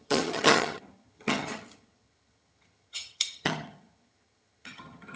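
Metal clanks and knocks of hand assembly: an adjustable wrench and steel brackets handled and set down on a metal workbench, about five separate hits with short ringing tails, the loudest about half a second in.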